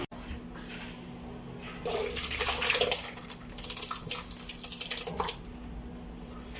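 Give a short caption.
A steady bubbling hiss from a steel pot of tomatoes at a rolling boil.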